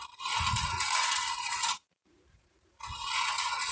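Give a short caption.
Small metal balls rolling and scraping along a bent-wire track of a homemade battery-driven marble machine, with its wire spiral lift turning.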